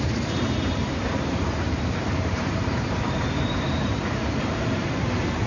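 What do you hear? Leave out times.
Traffic driving through a flooded street: a steady rumble of engines mixed with the wash of water pushed aside by the wheels.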